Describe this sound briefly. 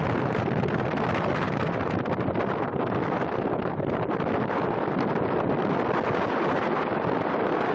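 Steady rushing wind buffeting the microphone, with a crackly texture and no distinct engine tone.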